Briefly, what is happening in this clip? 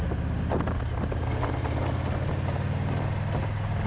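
2008 Victory Vision's V-twin engine running as the motorcycle is ridden, under heavy wind buffeting on a helmet-mounted camera's microphone.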